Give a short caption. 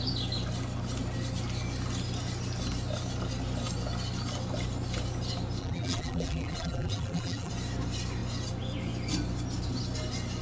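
Wire whisk beating a thin milk, flour and sugar mixture in a stainless steel saucepan: steady quick scraping and light clicking of the wires against the pan, over a steady low hum.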